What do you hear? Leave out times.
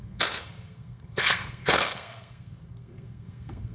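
Ridgid cordless driver running in three short bursts, driving screws into a pull-up banner's aluminium end bracket.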